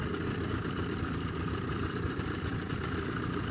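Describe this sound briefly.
Boat's outboard motor running steadily at low speed.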